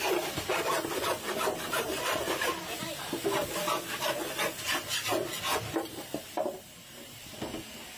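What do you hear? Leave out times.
Hand work on wooden acoustic guitar bodies.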